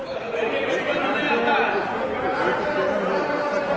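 Many men's voices talking over one another at once in a large chamber: the chatter and heckling of members of parliament, with no single voice clear.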